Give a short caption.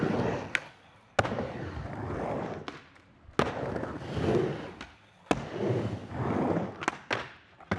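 Skateboard wheels rolling over a wooden ramp, the rumble swelling and fading with each pass up and down the transitions. It is broken by sharp clacks of the board hitting the ramp and coping, about eight in all.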